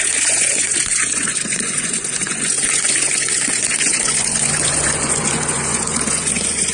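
Water gushing steadily from an outdoor spout while someone drinks from the falling stream.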